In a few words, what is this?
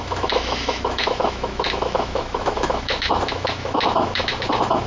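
clicking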